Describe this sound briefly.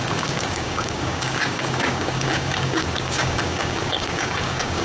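A person chewing mouthfuls of chive pancake and kimchi close to a clip-on mic: faint, irregular small crunches and clicks, with a faint steady low hum underneath.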